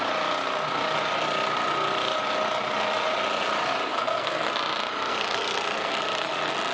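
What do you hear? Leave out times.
Percussion massage gun running continuously, a steady motorised buzz with an even whining hum.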